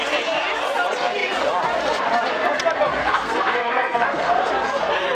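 Several people talking at once in a steady chatter of a party crowd, with no one voice clear enough to follow.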